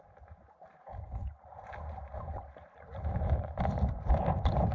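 Uneven low rumbling and buffeting on an action camera's microphone, louder and more turbulent from about three seconds in.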